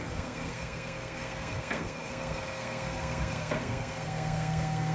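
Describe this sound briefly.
Electric-hydraulic car lift running steadily as it raises a car body.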